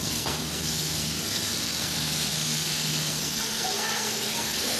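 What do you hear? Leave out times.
Water pouring from a hose onto a wet stone floor while a broom scrubs and pushes it along, a steady hiss and splash.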